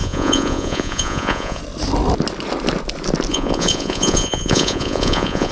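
A small bear bell on a walking hiker's pack jingling with his steps, a few short ringing chimes at uneven intervals over faint trail noise.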